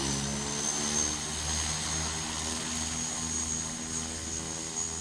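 Turboprop airliner's engines and propellers running: a steady deep drone with a thin high whine and a broad rushing hiss.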